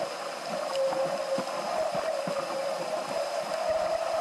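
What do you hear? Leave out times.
Steady rushing of water and wind as a Musto Skiff sails.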